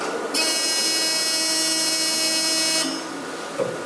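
KONE traction elevator's landing buzzer sounding one steady electric buzz for about two and a half seconds, starting about half a second in and cutting off sharply: the arrival signal as the car reaches the floor.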